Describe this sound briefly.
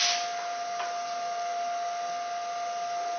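TIG welder tack-welding a steel mount.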